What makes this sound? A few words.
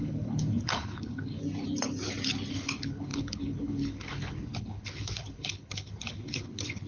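rooster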